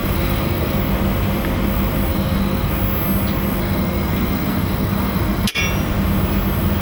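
Loud steady buzzing hum with hiss, cutting out briefly about five and a half seconds in and again near the end.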